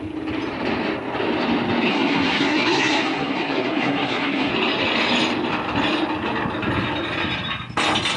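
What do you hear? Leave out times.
Rollback truck's tilting bed and winch gear running with a steady mechanical rattle and grind.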